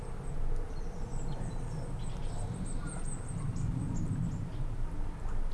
Unieszewo, Las-cichy - Calm forest